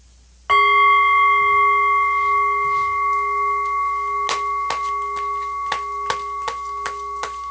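A bell is struck once about half a second in and rings on through the rest, several steady tones fading slowly. From about halfway, a string of light clicks and taps comes in as a tarot deck is handled and shuffled over it.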